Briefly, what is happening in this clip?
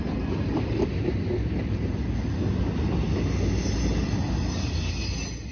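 Empty intermodal well cars of a CSX freight train rolling past with a steady low rumble of wheels on rail. High-pitched wheel squeal comes in three stretches.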